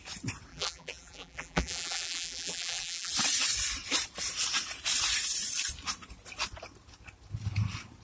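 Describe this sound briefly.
Close-up chewing and lip smacks from someone eating a burger, with small scattered clicks.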